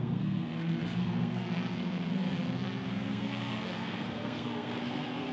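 Several folkrace cars' engines running hard on a dirt track, their pitch rising and falling as the drivers accelerate and lift off.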